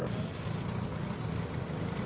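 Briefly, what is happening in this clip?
Performance car engines and exhausts driving slowly past one after another, in several short cuts: first a Dodge Viper's V10 with a deep, steady rumble, later Mitsubishi Lancer Evolution X engines.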